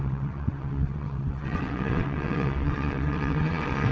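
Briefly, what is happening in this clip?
Street traffic: vehicles pass by.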